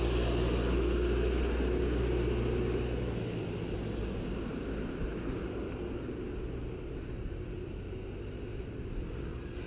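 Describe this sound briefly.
Wind rushing over the microphone and road noise from a bicycle ride on asphalt, with motor vehicles going past.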